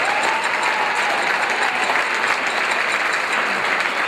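Audience applauding steadily: a dense, even wash of clapping.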